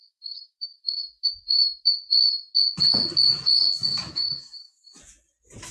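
A high, even chirp repeating about three times a second, like a cricket, swelling and then fading out about five seconds in. Faint muffled low noise sits underneath in the second half.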